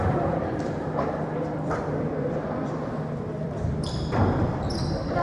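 Basketball bouncing on a hardwood gym floor amid spectators' chatter, echoing in a large gymnasium, with two short high squeaks near the end.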